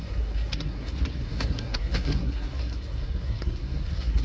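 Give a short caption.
Range Rover Classic driving off road, heard from inside the cabin: a steady low engine and drivetrain rumble.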